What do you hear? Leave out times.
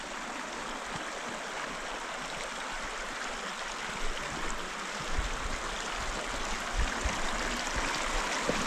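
Steady rush of flowing water.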